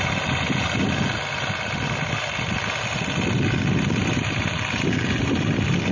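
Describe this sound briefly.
Tractor engine running steadily as the tractor drives across the field pulling a boom sprayer, its level swelling and dipping slightly.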